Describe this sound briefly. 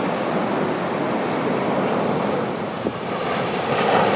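Steady rushing noise of surf washing onto a beach, with wind buffeting the microphone.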